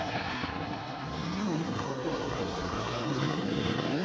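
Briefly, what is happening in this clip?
KTM 150 SX two-stroke dirt bike engine at race pace. It revs up in rising sweeps and drops back again and again through gear changes and corners.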